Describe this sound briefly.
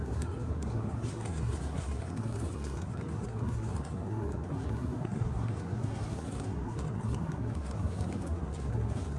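Steady airliner cabin noise in flight: the continuous low rumble and rush of the engines and airflow. Faint crinkles of a plastic snack wrapper being handled come and go over it.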